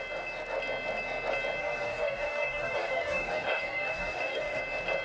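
O-gauge model passenger train rolling past on three-rail Fastrack, its wheels rattling over the track. A steady high whine runs under a light, regular clicking about three times a second.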